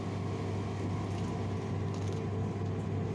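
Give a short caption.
Inside an ER9M electric commuter train: a steady low electrical hum with running noise.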